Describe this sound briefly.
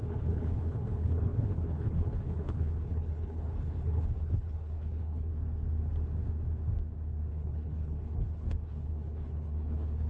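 A car driving on a city road, heard from inside the cabin: a steady engine and road-noise drone.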